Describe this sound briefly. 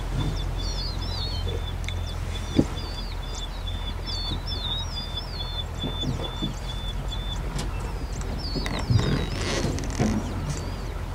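Wild birds calling in the bush: one repeats short wavering whistled phrases.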